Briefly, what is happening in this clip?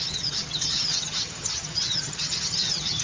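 Many birds chirping all through, a busy high-pitched chorus of short calls.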